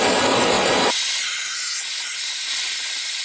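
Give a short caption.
Handheld propane torch burning with a steady hiss.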